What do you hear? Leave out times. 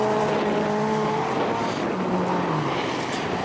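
Rallycross cars' engines (class 4, up to 2150 cc) running hard at high revs on a gravel track. One steady engine note holds.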